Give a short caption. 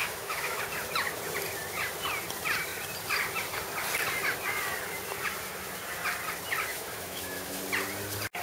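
Outdoor birdsong: many birds chirping and calling over and over.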